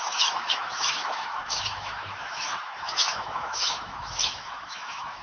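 Footsteps swishing through grass and fallen leaves at an even walking pace, about one and a half steps a second, over a faint steady hiss.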